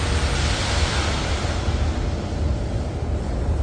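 A small hand tool scraping excess slip from the joint where a freshly attached handle meets a clay cup: a soft, even scratchy hiss that thins out about halfway through, over a steady low room rumble.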